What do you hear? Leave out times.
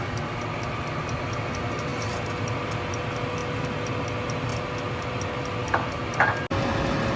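Countertop halogen convection oven running.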